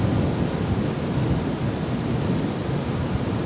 Wolbrom, Polska - insects
Zoom H4N, recording of insects in the grass.